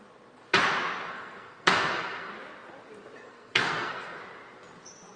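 Basketball bouncing three times on a gym floor, slowly and unevenly spaced. Each bounce is a sharp smack followed by a long echo in the large hall.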